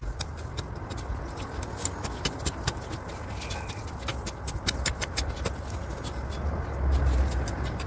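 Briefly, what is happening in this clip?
Garden hoe chopping and scraping through soil: a run of light knocks and scrapes.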